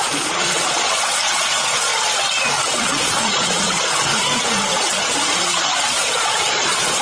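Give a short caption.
Small forest stream running over rocks, a steady rushing of water.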